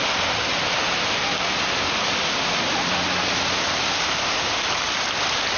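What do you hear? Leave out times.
Steady rush of floodwater, with cars splashing through deep water on a flooded road.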